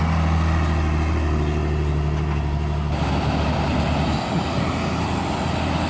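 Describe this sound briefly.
Large diesel farm tractor engines running in a series of cut-together shots.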